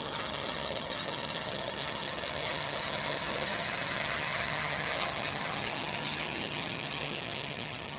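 Pickup truck driving through shallow flood water covering a road, its tyres hissing and throwing spray in a steady wash of noise that swells as it passes close by and eases off near the end.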